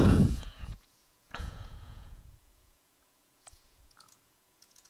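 A loud burst of noise close on the microphone, dying away within about a second, a weaker one at about one and a half seconds, then a few faint clicks.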